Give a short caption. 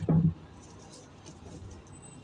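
Green chillies and a hand knocking against a red plastic toy dump truck as the chillies are loaded into its bed.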